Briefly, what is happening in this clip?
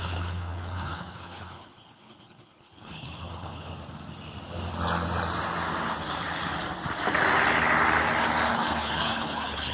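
Road traffic passing.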